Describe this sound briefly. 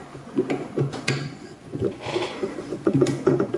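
A padlock being set into a small vise's jaws and the vise screw tightened by its metal T-handle: scattered light metal clicks and knocks.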